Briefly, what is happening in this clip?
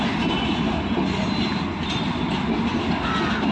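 A long freight train of covered goods wagons rolling past with a steady rumble.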